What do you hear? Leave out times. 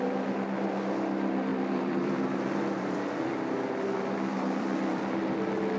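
Ultralight aircraft engine and propeller running steadily in flight: a constant hum with several tones that shift slightly in pitch.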